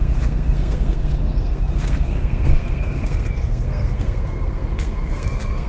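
Outdoor ambience: a steady low rumble on the microphone, a thin steady high tone, scattered faint clicks, and a few faint bird chirps.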